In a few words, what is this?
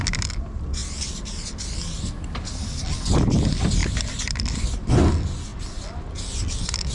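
spray can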